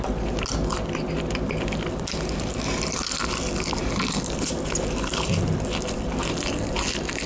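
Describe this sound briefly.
A person biting and chewing a sauce-coated fried chicken lollipop, with irregular wet clicks and crackles from the mouth and a few louder bites.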